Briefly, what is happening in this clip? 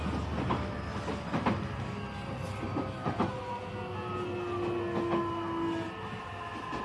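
E531-series electric train heard from inside a motor car as it slows into a station. The traction motors whine in several tones that slide slowly down in pitch as the train brakes. Underneath is a steady low rumble of the wheels, with sharp clicks as they cross rail joints.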